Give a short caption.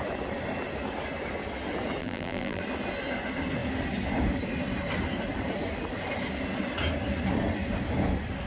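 Freight train of autorack cars rolling past close by: a steady rumble of steel wheels on rail, with occasional clicks over rail joints and a faint, steady, high wheel squeal.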